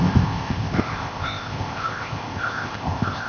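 A bird calling about five times in short, harsh calls, roughly every half second, over a low rumble.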